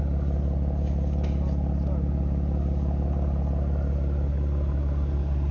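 A vehicle engine idling close by: a steady low drone at an even level throughout. A few faint knocks about half a second in, as bags go into a car boot.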